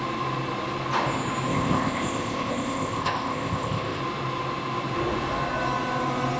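Düwag M8C light-rail train at a platform, running with a steady electrical hum. About a second in there is a click and a high warning tone as the doors close, ending with a second click. Near the end the train pulls away with a rising whine from the traction motors, getting louder.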